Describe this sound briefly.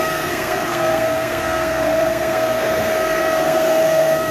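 Electric wet floor scrubber running steadily with a motor whine as it scrubs a wet hardwood floor.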